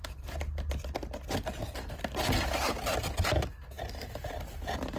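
Cardboard packaging being handled and opened by hand: scraping, tapping and rustling of a cardboard craft-kit box in its shipping carton, with two louder scrapes about a second apart midway.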